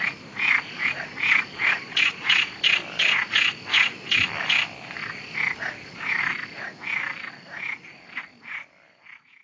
Night Ambience Country
Frogs, insects and crickets from a close wet crop.
Ambience, Environment, Outdoors, Frogs, Atmosphere